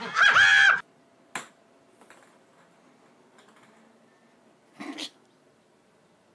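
High-pitched laughter for about the first second, cut off abruptly. Then a quiet room with a single sharp click and, about five seconds in, a brief noise.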